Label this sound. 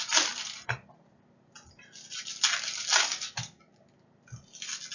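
card packs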